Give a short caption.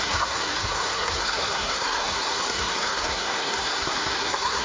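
A small rocky brook running steadily, with water spilling over a little cascade into a pool.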